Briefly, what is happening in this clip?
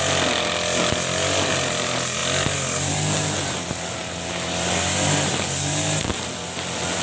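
Ogawa GX35-type four-stroke backpack brush cutter running under load.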